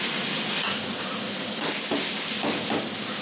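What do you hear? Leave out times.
Welding shop noise: a steady sizzling hiss typical of MIG welding arcs, broken by scattered knocks and clanks of steel parts.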